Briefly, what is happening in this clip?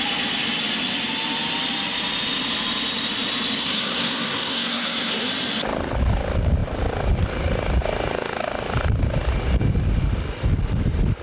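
Helicopter with twin turbine engines and its rotor running.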